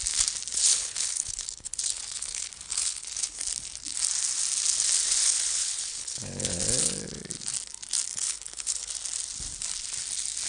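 Homemade rain stick made from recycled materials, tipped back and forth so the grains inside trickle down its length in a long hiss that swells and fades each time it is turned over.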